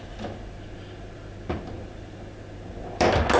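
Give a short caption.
Table football play: irregular knocks and clacks of the ball striking the plastic men and the table walls, and of the rods being worked, with a few louder hits among many faint ones. A low steady hum runs underneath.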